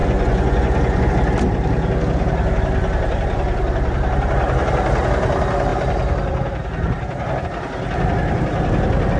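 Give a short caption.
Kenworth T660 semi truck's diesel engine idling steadily.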